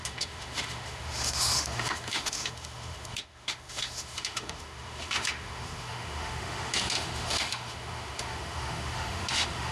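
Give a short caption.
Irregular clicks, knocks and rattles of hands working inside a desktop computer's metal case, tugging on wiring and connectors and moving cables.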